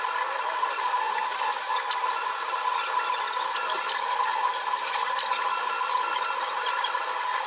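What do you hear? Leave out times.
UP Plus 2 3D printer running a print: its stepper motors and fan give steady held tones under a fast, fluttering chatter, with a few brief clicks.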